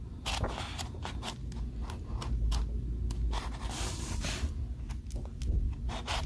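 Pages of a thick paperback book being turned by hand: faint papery flicks and rustles, coming irregularly and a little thicker about three and a half seconds in and again near the end.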